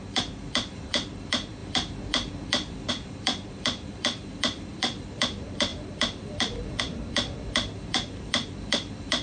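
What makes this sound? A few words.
metronome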